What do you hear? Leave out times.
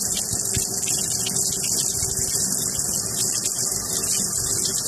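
Water spraying steadily from a hand-held shower head onto a small dog's wet coat in a tub.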